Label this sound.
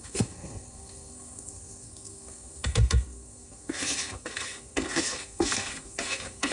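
whisk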